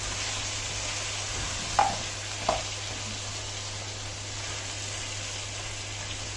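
Chicken sizzling as it fries in desi ghee in a pan, with frozen tomato cubes just added. Two short clinks sound about two and two and a half seconds in.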